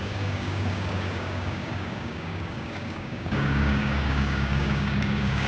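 Motor vehicle engine and road noise running steadily, getting louder about three seconds in as an engine's low hum strengthens.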